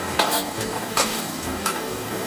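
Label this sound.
wok cooking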